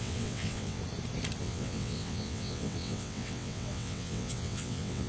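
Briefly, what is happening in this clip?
Wood fire burning in a fireplace, heard faintly.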